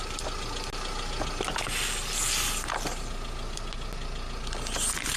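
Car engine running under a steady low rumble while a tyre rolls over a plastic drink bottle on wet asphalt, with sharp crackles and pops of the plastic crushing and liquid squirting out, clustered near the start, around one and a half seconds in, and near the end.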